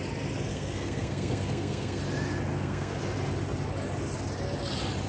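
A steady low engine-like hum under even outdoor background noise.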